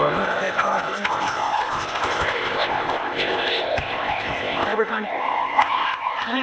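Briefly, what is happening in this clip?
Spectators in the stands of a soccer game talking and calling out over one another, a continuous crowd chatter with occasional held shouts.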